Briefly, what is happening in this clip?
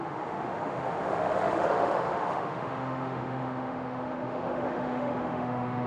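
A road vehicle passing.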